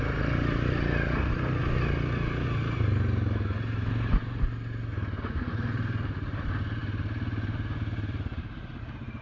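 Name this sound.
ATV engine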